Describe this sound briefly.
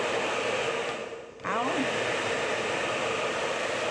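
Hand-held hot-air blower running steadily with a loud rushing noise.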